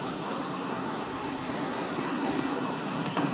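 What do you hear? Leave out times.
Refuse lorry running amid street traffic noise during bin collection.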